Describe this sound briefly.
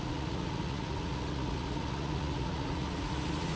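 Helicopter in flight: a loud, steady drone of engine and rotor with a constant hum.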